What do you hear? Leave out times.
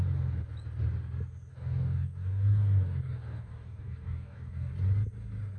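Jeep Wrangler's engine rumbling low and uneven as it crawls over boulders.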